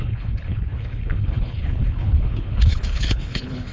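Wind buffeting the microphone, a steady low rumble, with a quick cluster of sharp clicks and knocks about three seconds in.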